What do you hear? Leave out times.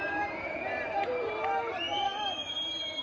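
A crowd of many voices shouting together, with some long, held high-pitched calls rising above it.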